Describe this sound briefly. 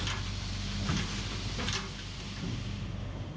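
Diesel engine of heavy construction equipment running steadily.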